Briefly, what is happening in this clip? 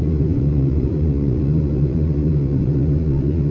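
Steady low rumble of engine and airflow noise inside the cabin of a Boeing 737-800 in flight, with its CFM56-7B turbofans running.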